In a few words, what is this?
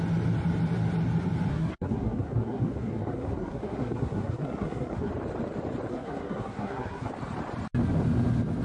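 outboard motor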